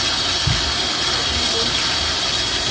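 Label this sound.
water tap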